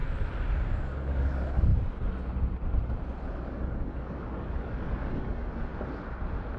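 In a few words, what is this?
wind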